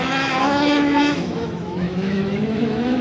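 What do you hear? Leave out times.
Lowered VW Beetle autocross cars racing on dirt, their engines revving hard.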